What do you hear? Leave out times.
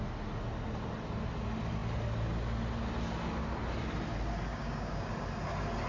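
Old lorries and vans driving past one after another, their engines running with a steady low rumble that swells and changes as each one goes by.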